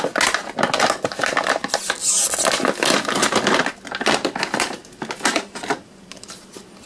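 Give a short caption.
Crinkly plastic pouch of Wiley Wallaby licorice being handled and opened.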